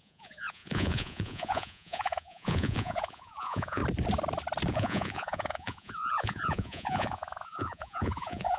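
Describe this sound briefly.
A group of wild Rio Grande turkey gobblers gobbling over and over, their calls overlapping.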